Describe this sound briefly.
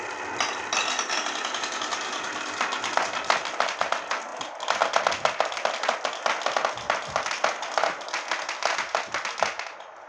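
A long stream of glass marbles rolling down a wooden wavy-groove marble-run slope.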